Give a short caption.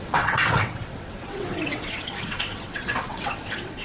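Water splashing and dripping.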